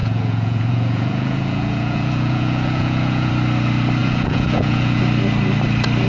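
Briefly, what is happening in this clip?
Quad bike (ATV) engines running and revving as the quads work through deep mud, the pitch rising and falling with the throttle.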